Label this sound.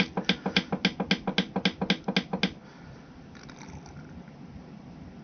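controller beep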